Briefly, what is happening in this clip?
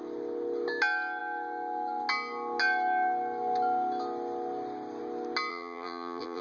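Large Corinthian Bells wind chime with long metal tubes, set swinging by hand and struck repeatedly, ringing with deep, overlapping tones that sustain long after each strike.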